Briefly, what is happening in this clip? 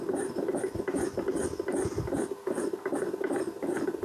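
A metal lamp fitting being screwed down by hand on the threaded tube of an old table lamp, tightening to lock the column together: a steady run of small scraping and ticking sounds of threads and parts turning against each other.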